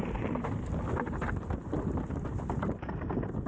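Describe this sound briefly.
Mountain bike ridden chainless down a rough trail: tyres and frame rattling and clattering irregularly over rocks and roots, with wind buffeting the microphone.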